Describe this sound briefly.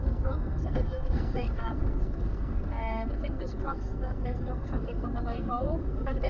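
Inside the cab of a moving Fiat Ducato-based motorhome: steady low engine and road rumble, with a woman talking over it.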